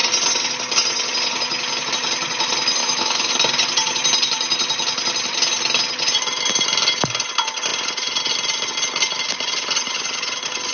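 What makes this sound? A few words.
power tool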